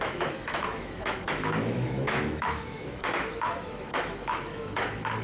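Table tennis rally: the celluloid ball clicking off the paddles and the table in a steady back-and-forth, about three to four hits a second.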